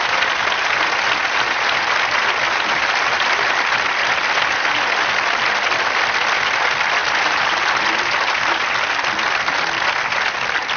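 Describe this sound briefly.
A concert hall audience applauding steadily in welcome.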